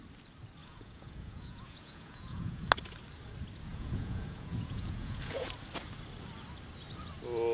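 A putter striking a golf ball once: a single sharp click about two and a half seconds in, over a low rumble of background noise. A man's voice starts up near the end.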